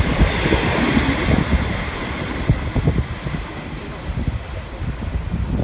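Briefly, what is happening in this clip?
China Railway SS8 electric locomotive and its long rake of passenger coaches running through the station without stopping.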